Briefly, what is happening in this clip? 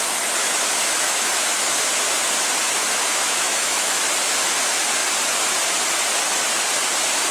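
Waterfall cascading down over large boulders: a loud, steady rush of falling water.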